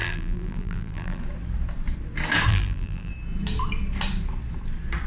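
Key turning in the Geeksmart L-F505 smart lock's cylinder to lock and unlock it: two sharp mechanical clicks about two and a half seconds apart, then a few lighter ticks near the end, over a steady low room hum.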